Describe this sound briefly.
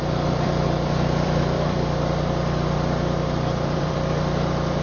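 Heavy construction machinery engine running steadily with a constant low hum.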